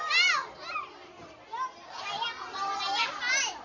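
Group of young children talking and calling out over one another, with a few high voices loudest at the very start.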